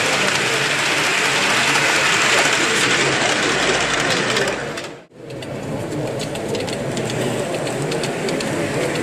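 Model trains running on layout track: a steady whirr and clatter of small motors and wheels. It cuts out abruptly about halfway through, then starts again with quick ticking as wheels run over the rails.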